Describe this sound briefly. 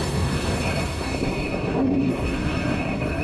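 Freight cars rolling past on steel rails, with rumbling and clatter from the wheels and trucks.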